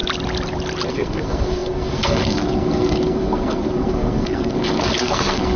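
Shallow water sloshing and splashing around a landed striped bass held at the surface by hand, with a couple of sharper splashes about two and five seconds in. A faint steady hum runs underneath.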